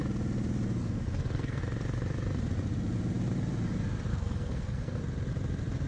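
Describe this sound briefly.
Kawasaki KVF 750 Brute Force ATV's V-twin engine running while riding a muddy trail, heard from the rider's seat, its pitch rising and falling repeatedly with the throttle.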